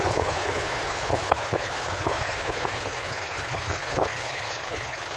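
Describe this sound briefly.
Steady road and engine noise of a moving vehicle, heard from the vehicle itself.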